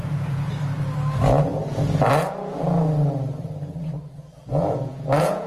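Nissan 370Z's 3.7-litre V6 through a modified aftermarket exhaust, idling and revved in short throttle blips: twice in quick succession about one and a half seconds in, and again near the end.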